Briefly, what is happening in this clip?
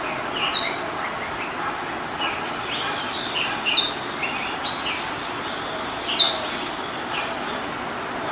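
Birds chirping and calling in short scattered notes, a few sliding down in pitch, over a steady high-pitched insect drone.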